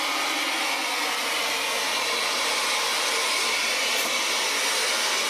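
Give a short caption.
Loud, steady hiss of static from an old CRT television showing snow with no signal.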